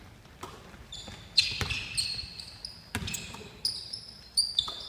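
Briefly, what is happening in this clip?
Basketball bouncing on a hardwood gym floor, several separate thuds, with short high sneaker squeaks from players running and cutting on the court.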